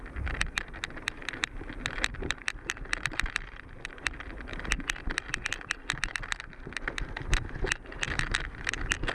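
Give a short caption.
Mountain bike rattling and clattering over rough ground, with a steady rush of tyre and wind noise.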